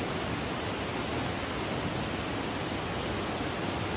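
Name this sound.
floodwater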